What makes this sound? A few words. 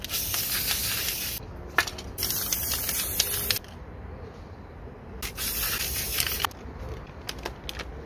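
spray paint can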